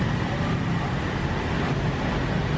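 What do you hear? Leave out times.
Steady, loud background rumble with a low hum, unbroken throughout.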